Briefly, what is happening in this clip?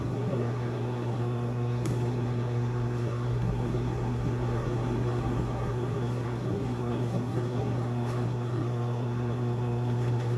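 LUKI industrial sewing machine's motor running with a steady hum, a few faint clicks over it.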